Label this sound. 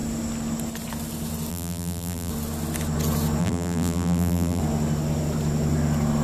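engine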